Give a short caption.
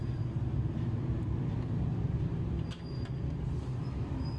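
A steady low rumble with a few sharp metallic clicks of a long ladle against a wok.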